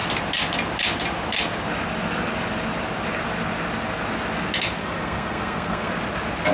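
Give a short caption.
Sharp metallic clicks and clacks from taiyaki making: a hand-held metal batter dispenser and cast-iron fish-shaped molds.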